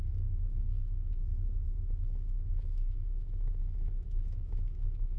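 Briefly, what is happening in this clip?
A car driving, heard as a steady low rumble of engine and road noise, with faint scattered ticks and rattles.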